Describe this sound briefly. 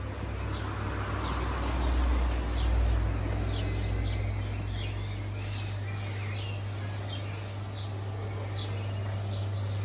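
Small birds chirping over and over, over a steady low hum.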